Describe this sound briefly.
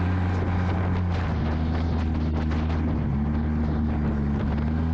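Arctic Cat 1100 Turbo snowmobile's turbocharged three-cylinder four-stroke engine running hard along a trail, heard from the rider's seat. Its pitch rises and falls with the throttle.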